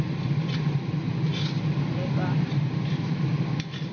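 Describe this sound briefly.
Steady low hum of a kitchen fan, with bananas and sugar frying in oil in a wok and metal tongs clicking against the wok a few times.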